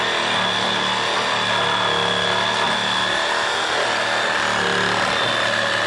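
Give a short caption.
Reciprocating saw running steadily, its blade cutting through the MDF wall of a subwoofer enclosure: a constant high motor whine over the rasp of the cut.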